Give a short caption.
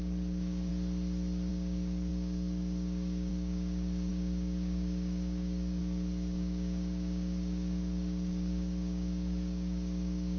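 Steady electrical mains hum with a buzz of its overtones over faint hiss, unchanging throughout; the old film itself carries no sound.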